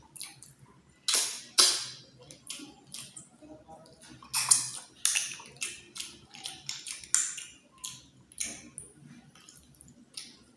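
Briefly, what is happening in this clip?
A person eating freshwater snails cooked in coconut milk: short sucking sounds as the meat is drawn out of the shells, mixed with small clicks of shell and chewing, in irregular bursts.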